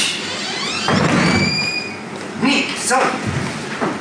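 Two karate students moving through a kata on a wooden floor: a loud, sudden swish and thud of gis and bare feet about a second in as they step into a front stance and punch, followed by two short voice sounds near the end.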